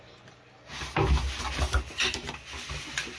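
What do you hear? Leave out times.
A pet crocodilian chewing and crushing feed chicks in its jaws.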